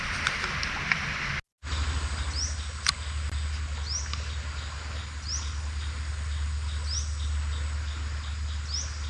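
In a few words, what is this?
bird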